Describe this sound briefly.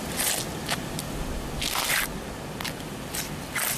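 Footsteps crunching on rough ground, an uneven run of steps that grows fainter as the walkers move away.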